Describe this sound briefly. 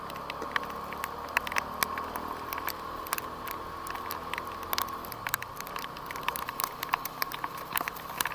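Single-cylinder engine of a TVS Apache RTR 200 4V motorcycle running under way, its pitch rising and falling with the throttle, with a constant patter of sharp ticks from raindrops hitting the camera.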